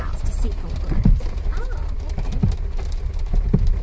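Inside a car cabin: a steady low rumble with scattered light clicks and taps, and faint murmured voices.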